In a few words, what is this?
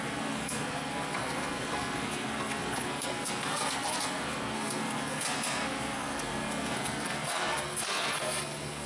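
heat shield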